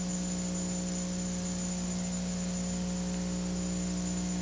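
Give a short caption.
Steady electrical mains hum, a low buzz with a faint high whine above it, unchanging throughout.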